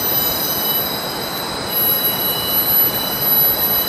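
Rainforest insect chorus: several steady, high-pitched insect tones held over a faint hiss.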